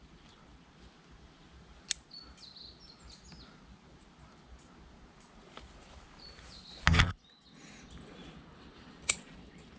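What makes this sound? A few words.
pruning shears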